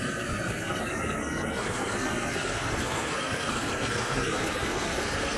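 Mountain stream flowing over rocks, a steady rush of water.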